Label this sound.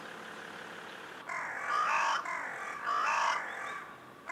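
crow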